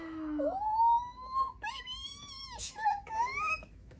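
High-pitched whining vocalisation: several long, drawn-out notes that glide up and down, with a rising note near the end.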